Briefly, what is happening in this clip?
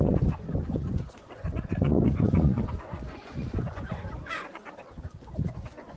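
A flock of free-range chickens clucking.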